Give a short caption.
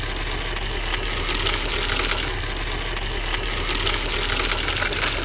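Small electric RC model plane's motors and propellers whirring.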